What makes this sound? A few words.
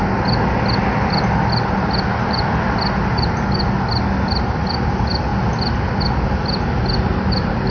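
cricket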